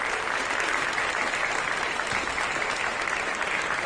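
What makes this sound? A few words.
applause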